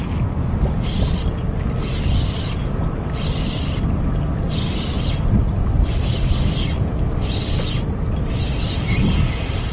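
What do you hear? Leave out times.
Spinning reel being cranked to retrieve a lure on an ultralight rod.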